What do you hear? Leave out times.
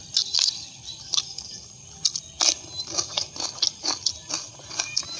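Close crunchy chewing and bites of fresh cucumber, picked up by a lapel microphone.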